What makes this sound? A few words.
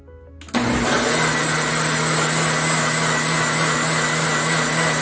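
blender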